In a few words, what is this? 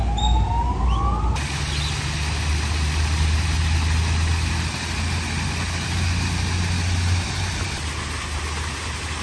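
siren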